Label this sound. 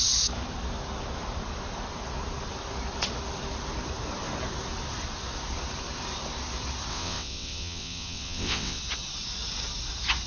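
insects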